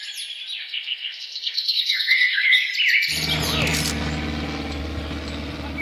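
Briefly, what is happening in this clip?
Birds chirping in rapid, busy twittering.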